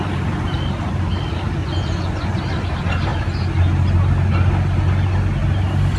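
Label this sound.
outdoor ambience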